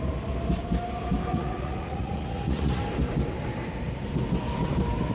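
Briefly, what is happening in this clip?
Taiwan Railways EMU3000 electric multiple unit pulling out and accelerating past at close range.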